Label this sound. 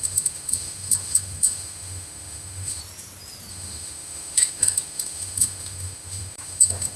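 knitting needles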